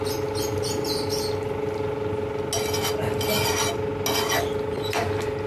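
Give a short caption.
A spoon stirring and scraping in a pan of simmering beef curry, in several short strokes, over a steady hum.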